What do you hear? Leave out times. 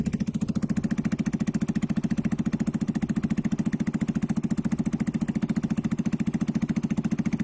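Small gasoline long-tail boat motor running steadily under way, a loud constant drone.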